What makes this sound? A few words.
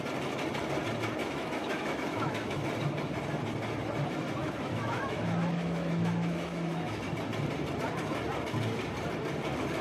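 roller coaster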